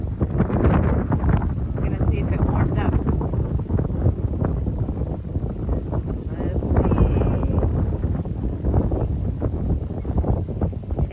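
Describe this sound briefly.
Strong wind buffeting the microphone, a loud, rough, steady rumble, with people's voices heard faintly now and then behind it.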